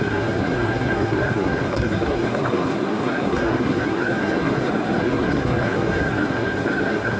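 Robot vacuum running close by: a steady whirring hiss with one constant high whine, and a single sharp click about one and a half seconds in.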